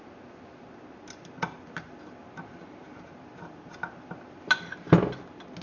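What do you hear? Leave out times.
Scattered light metal clicks and taps of a screwdriver and small Phillips screws against a motorcycle stator's generator cover as a wire-guide screw is set and driven in.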